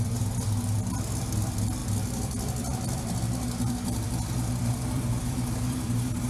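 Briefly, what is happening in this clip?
1964 Chevelle's 383 cubic-inch stroker V8 idling steadily through its stainless steel dual exhaust, with a deep rumble.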